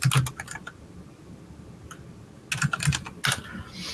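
Typing on a computer keyboard: a short run of keystrokes just after the start, a pause, then another short run from a little under three seconds in.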